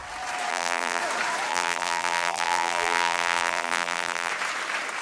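Applause, a steady patter of many claps that fades near the end, with a wavering cheer over it in the first few seconds.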